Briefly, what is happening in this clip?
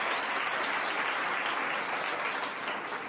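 Audience applauding.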